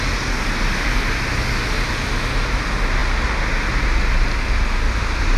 Newton Abbot by war memorial